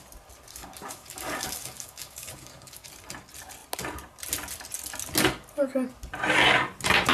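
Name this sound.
construction toy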